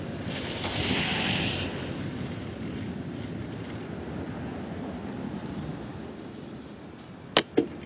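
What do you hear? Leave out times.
Riding a bicycle on city pavement: a steady rush of tyre and wind noise.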